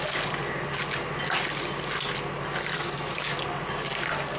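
Wet, irregular squelching of a bare hand squeezing and kneading minced chicken momo filling in a bowl.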